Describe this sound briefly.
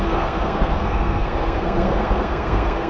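Wind buffeting an action camera's microphone and bicycle tyres rolling on asphalt while riding: a steady, deep rushing noise.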